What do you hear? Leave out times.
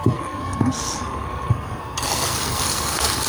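A few light clicks and knocks as small guitar parts, a humbucker pickup among them, are handled and set down on a table.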